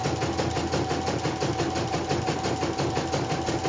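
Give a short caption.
Computerized embroidery machine stitching a design, its needle chattering at a fast, even rate over a steady motor hum.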